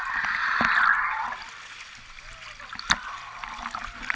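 Choppy wave-river water rushing and splashing right at a camera riding on the surface, loudest in the first second and a half. Two sharp knocks come through, one near the start and one about three seconds in.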